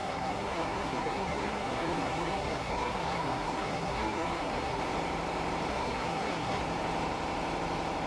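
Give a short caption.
Hunter TC3500 rim clamp tire changer's turntable drive running steadily as the clamp table rotates.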